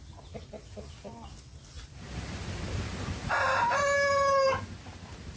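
A rooster crowing once, about three seconds in: a single loud crow lasting just over a second. A few faint short calls come before it.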